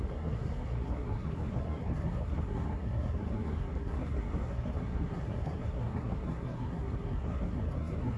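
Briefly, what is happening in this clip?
Steady road noise inside a car cruising at freeway speed: a continuous low drone of engine and tyres.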